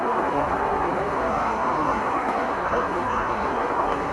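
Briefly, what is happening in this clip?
Class 37 diesel-electric locomotive, with its English Electric twelve-cylinder engine, running as it approaches at the head of a passenger train, a steady noise growing slightly louder. Faint bird chirps sound above it.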